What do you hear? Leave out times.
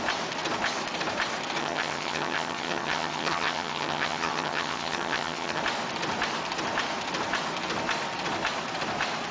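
Automatic sheet-fed offset printing machine running: a steady mechanical clatter with evenly repeating clicks.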